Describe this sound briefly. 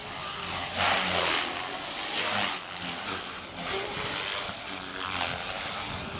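450-size radio-controlled model helicopter in low flight, its motor and rotor blades giving a steady high whine that wavers as the throttle and pitch change.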